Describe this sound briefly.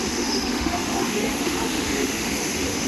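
Outdoor street ambience: a steady low rumble with a murmur of people talking at café tables.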